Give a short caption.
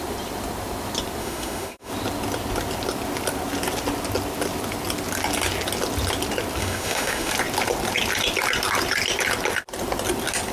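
Wire whisk beating pancake batter in a glass mixing bowl.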